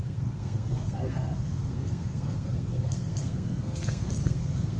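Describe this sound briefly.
Indistinct voices of people talking in the background over a steady low hum.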